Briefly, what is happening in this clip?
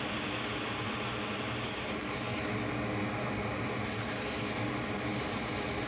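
Hot air rework station blowing a steady hiss of hot air over a MacBook logic board.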